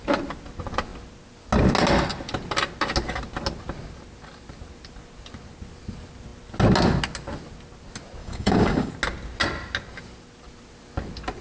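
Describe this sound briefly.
A snap-off utility knife cutting and scraping at aircraft fabric glued over an aluminium plate.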